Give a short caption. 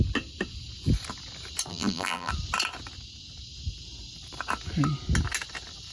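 Small hand ratchet and socket clicking in short irregular runs, with light metal taps of the tool, as 13 mm intake-manifold bolts are run down by hand; a steady high hiss sits underneath.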